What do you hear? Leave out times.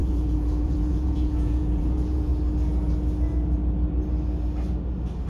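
Echigo Tokimeki Railway's ET122-1000 series diesel railcar standing with its engine idling, a steady low rumble heard inside the passenger cabin.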